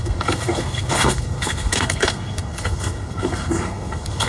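Hive parts being worked loose: scattered clicks, knocks and a brief scrape as a stuck queen excluder is pried up from the hive box, with two sharp knocks about two seconds in the loudest. A steady low hum runs underneath.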